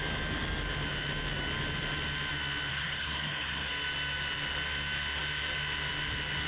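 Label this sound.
drone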